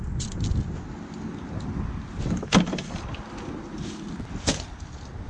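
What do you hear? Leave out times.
Car doors being handled.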